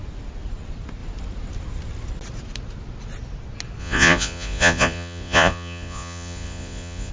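Three hard clacks, about half a second apart, as coconut-shell spoons with bamboo handles are set down into coconut-shell bowls, with a few lighter taps of shell on shell just before.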